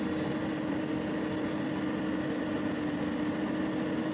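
Komatsu PC200 hydraulic excavator's diesel engine running at a steady pitch as the boom works the bucket in a pile of soil.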